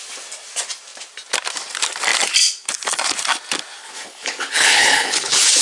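Rustling, scraping and clicking as a garden hose is handled and dragged across a concrete floor. A loud rushing noise starts about four and a half seconds in.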